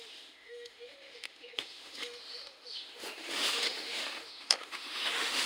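A dove cooing, a string of short low notes repeated for the first few seconds. Then, from about three seconds in and louder, strawberry leaves rustle and crackle as a hand pushes through the plants close to the microphone.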